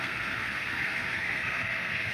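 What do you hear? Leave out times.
Model freight train of container wagons running past close by, its wheels on the rails and motor making a steady rushing hiss with a low rumble.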